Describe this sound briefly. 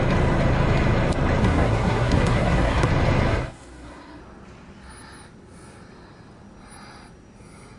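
Steady low rumble of a car's cabin noise in slow traffic.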